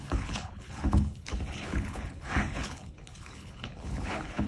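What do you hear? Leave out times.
Gloved hand mixing shredded chicken, cream cheese and grated Parmesan in a plastic tub: soft irregular squishing and rustling with light knocks against the container.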